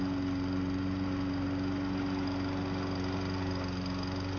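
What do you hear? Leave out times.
Self-propelled walk-behind lawn mower's small gasoline engine running steadily under load as it pushes snow with a home-made plow blade, growing slowly quieter as it moves away.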